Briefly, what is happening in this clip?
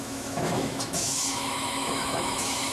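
Hurco BMC-20 CNC vertical machining center going through an automatic tool change over a steady machine hum.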